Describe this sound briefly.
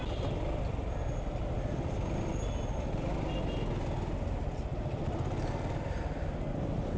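Heavy road traffic heard from a motorcycle in a jam: a steady loud rumble of engines.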